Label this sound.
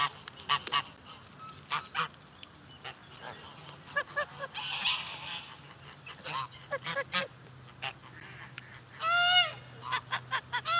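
goose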